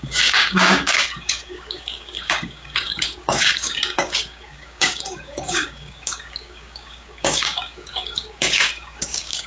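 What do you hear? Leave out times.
A hand mixing chopped boiled pork in a creamy mayonnaise dressing in a stainless steel bowl.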